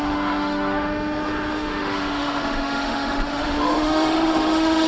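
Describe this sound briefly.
Engine and propeller of a 1/3-scale radio-controlled Sopwith Pup model biplane in flight, running steadily, its pitch rising and falling as the plane passes and turns.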